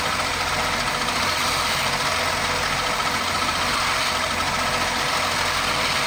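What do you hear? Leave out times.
Small wood lathe running steadily while a hand-held chisel cuts into the spinning wooden spindle, a constant motor hum with a scraping hiss of wood being shaved.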